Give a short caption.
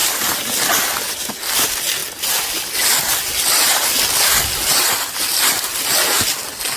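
Footsteps crunching and rustling through dry fallen leaves on a forest floor, an irregular run of crackling steps.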